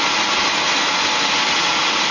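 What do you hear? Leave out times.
Large band sawmill running, its band blade cutting lengthwise through a teak log with a steady, continuous noise.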